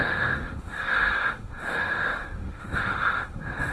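A person breathing close to the microphone, hissy breaths in a steady rhythm about every 0.7 seconds.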